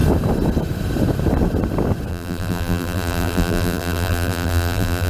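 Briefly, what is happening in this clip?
Honda CB500X motorcycle's parallel-twin engine running at low, steady revs, heard from on board the moving bike.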